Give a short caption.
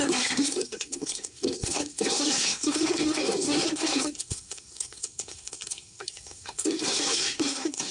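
Fenugreek seeds and dried red chillies frying in hot oil in an aluminium pot, sizzling and crackling, while a metal perforated ladle stirs and scrapes against the pot.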